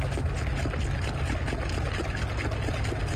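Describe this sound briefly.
Wash liquid sloshing and pattering inside a varroa mite wash jar as it is shaken by hand, with many quick small splashes and a steady low rumble underneath.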